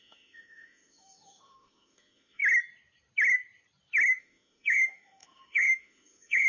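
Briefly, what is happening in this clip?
Bird calls.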